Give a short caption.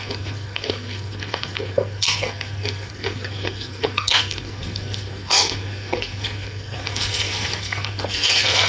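Close-up wet mouth sounds of eating eba with egusi soup by hand.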